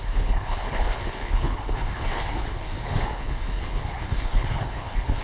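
Skis sliding and scraping over spring corn snow, a hiss that swells and fades several times, with wind buffeting the microphone as a low rumble.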